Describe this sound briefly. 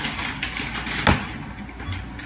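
Scattered clicks and knocks of hands pressing the plastic keys of a remote-code duplicator and handling a car-key-style gate remote against it.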